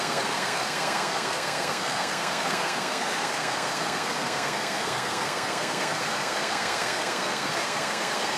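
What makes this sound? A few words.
waterfall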